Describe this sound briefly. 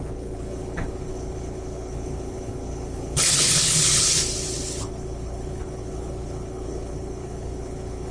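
Shoe sole press working.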